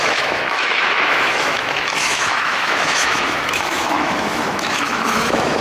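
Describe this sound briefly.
Ice hockey skates scraping and carving on rink ice under a steady hiss, with sharp cracks of hockey sticks shooting pucks.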